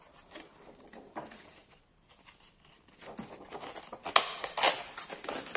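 Thin plastic film rustling and crackling as hands work it at the tip of a freshly vacuum-bagged foam glider wing. It is faint at first and turns into loud, irregular crinkling with sharp crackles from about halfway.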